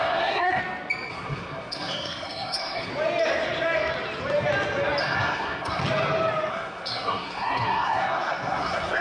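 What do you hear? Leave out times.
A basketball being dribbled on a hardwood gym floor, with repeated bounces over a steady mix of voices from players and spectators talking and calling out.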